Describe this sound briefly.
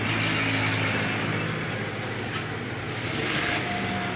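Juki industrial sewing machine's motor humming steadily.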